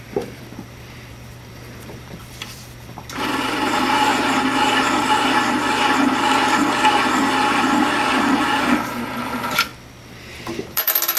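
Electric motor of a custom tube beading machine running as its rollers press a bead into a stainless steel tube: a steady pitched hum that starts about three and a half seconds in and stops after about six seconds. A few light metallic clinks follow near the end.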